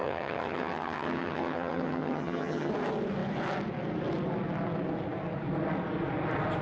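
Single-engine F-16 fighter jet's Pratt & Whitney F100 turbofan, a loud, steady jet roar during a display flypast, its pitch sinking slowly in the second half.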